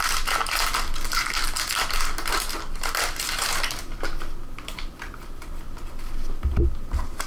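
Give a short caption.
Trading card packs being torn open and their shiny wrappers crinkled by hand, with the cards rustling as they are handled, in two long spells. Three soft low thumps fall between them.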